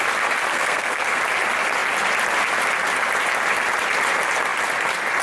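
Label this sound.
audience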